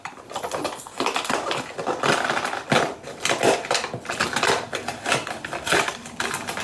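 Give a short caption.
A Bakugan toy box and its packaging being opened and handled.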